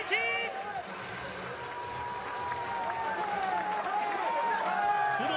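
Cheering and shouting voices celebrating a three-run home run, with several long held shouts that slowly fall in pitch over a background of stadium noise.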